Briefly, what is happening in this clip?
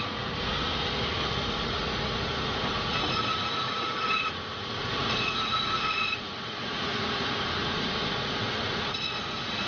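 Sawmill band saw running steadily while it cuts log slabs into planks, with its steady motor hum and the whine of the blade in the wood, and a few wooden knocks as boards are handled.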